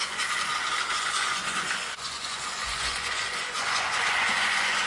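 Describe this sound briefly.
Battery-powered toy Keikyu 1000 train running on plastic track: its small motor and gearbox whirr, with wheels rattling over the track joints.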